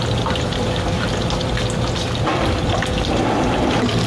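Hot oil crackling and sizzling in a deep-frying pan, over a steady low hum. Partway through come louder wet squishing sounds as a hand works shredded vegetables and shrimp through tempura batter in a steel bowl.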